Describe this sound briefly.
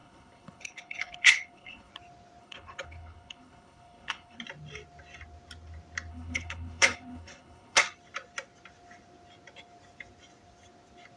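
Small plastic toy brake van parts clicking and tapping as they are handled and pressed together on a tabletop: irregular light clicks, a few sharper ones, over a faint steady hum.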